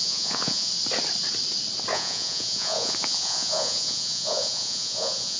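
A puppy running with a toy across wet ground: scattered soft steps and short sounds every half-second or so, over a steady high-pitched hiss.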